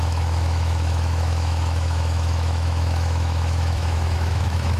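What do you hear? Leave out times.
Small vehicle engines running across several short cuts, from an ATV pushing snow with a plow blade and an old tractor with a front blade. In the last part a steady, low engine drone holds as the loudest sound.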